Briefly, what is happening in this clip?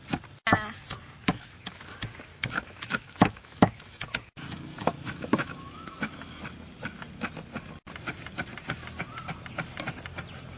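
Cleaver chopping fresh red chilies on a thick round wooden chopping block.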